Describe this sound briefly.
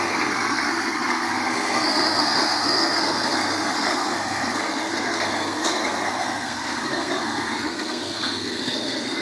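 Tractor-driven Vishwakarma threshing machine running steadily while threshing mustard, a continuous mechanical noise of the machine and its drive.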